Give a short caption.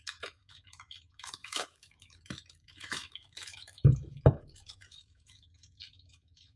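Clear plastic wrapping being torn and peeled off a small cardboard box by hand: crinkling and rustling with sharp clicks and taps.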